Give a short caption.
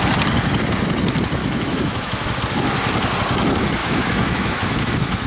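Honda Ape100's single-cylinder four-stroke engine running through an Over Racing aftermarket exhaust.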